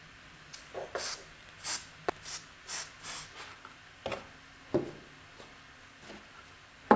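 Thin curved plywood strips scraping and knocking against a round MDF base as they are fitted into place: a quick run of short scrapes, then a few light knocks, and a louder sharp clack near the end.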